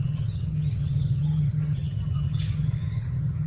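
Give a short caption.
A steady chorus of insects buzzing in several high, even tones, with a few short bird chirps, over a steady low hum.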